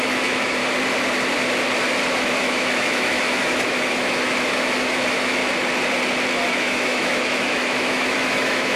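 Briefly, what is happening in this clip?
Altec utility bucket truck's engine running steadily, a loud constant hum with a steady mechanical din over it.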